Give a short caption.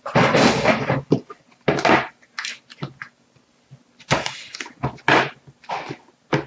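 Cardboard trading-card boxes and packaging being handled and opened by hand: a run of short rustles, scrapes and taps.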